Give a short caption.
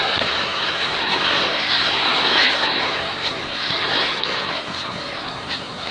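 Gentle surf washing on a sand beach, with wind on the microphone, as a steady hiss.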